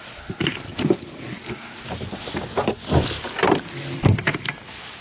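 Clicks and knocks of a truck camper's exterior compartment hatch being unlatched, opened and shut while an extension cord is pulled out, with a heavier thump about four seconds in.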